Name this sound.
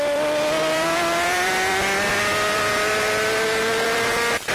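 motorcycle engine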